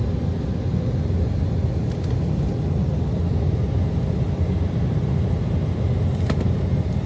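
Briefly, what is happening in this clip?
Steady low rumble of a jet airliner's cabin in flight, the engines and rushing airflow heard from a window seat.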